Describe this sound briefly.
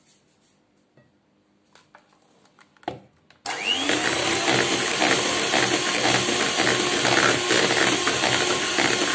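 Electric hand mixer whipping cream in a bowl: after a few soft spatula scrapes against the bowl.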